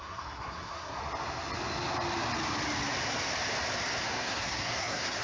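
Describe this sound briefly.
Northbound Amtrak passenger train hauled by an ACS-64 electric locomotive passing on the line.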